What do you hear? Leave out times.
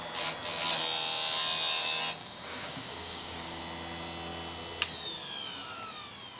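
Harbor Freight electric chainsaw-chain sharpener: the grinding-wheel motor spins up with a steady whine.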